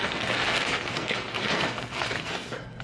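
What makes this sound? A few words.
paper bag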